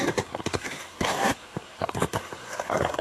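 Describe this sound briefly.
Rubber boots crunching through icy, crusted snow: several footsteps, each a cluster of crackling crunches as the frozen crust breaks underfoot.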